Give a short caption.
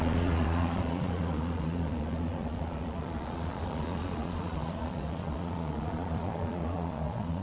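Road vehicles passing.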